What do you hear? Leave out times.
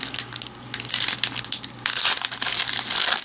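Wrapper of a 2012 Topps Series 2 baseball card pack crinkling and being torn open by hand.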